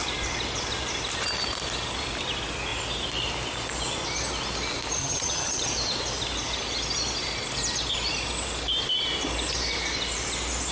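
Small birds chirping and singing in the background, short high calls and trills coming and going throughout, over a steady low outdoor rumble.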